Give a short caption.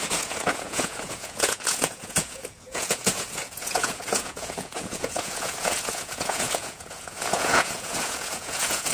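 Bubble-wrap packaging crinkling and crackling as a tightly wrapped, hard-to-remove car spoiler is handled and pulled out of its cardboard box, a continuous rustle full of sharp little crackles.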